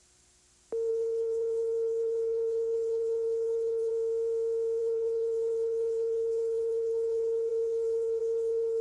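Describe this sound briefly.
TV station's steady test tone that accompanies the color bars after sign-off.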